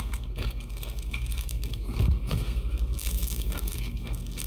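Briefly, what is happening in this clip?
Close-up crunching and chewing of crispy fried chicken wing.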